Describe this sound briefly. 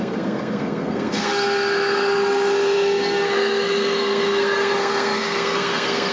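Woodmaster 725 planer running.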